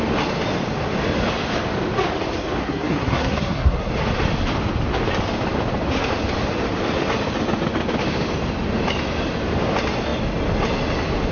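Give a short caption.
BNSF intermodal freight train, trailers on flatcars, rolling past at speed. The steel wheels keep up a steady loud rumble and clickety-clack over the rail joints.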